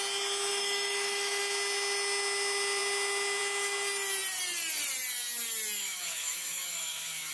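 Small electric power tool motor running with a steady whine, then sliding down in pitch over about three seconds as it slows.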